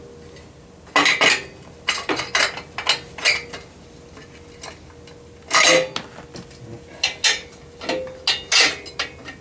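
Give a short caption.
Irregular metallic clinks and clanks of hand tools and exhaust hardware being handled on a motorcycle, some in quick clusters, over a faint steady hum.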